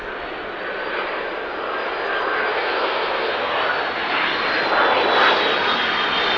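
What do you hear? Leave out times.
Airbus A330-300 jetliner with Pratt & Whitney PW4168A turbofans on final approach, gear down, passing the listener. The engine noise swells as it nears, with a high whine that slowly falls in pitch.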